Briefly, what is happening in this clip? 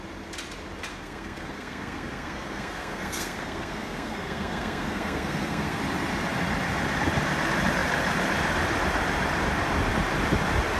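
Class 158 diesel multiple unit arriving and running along the platform.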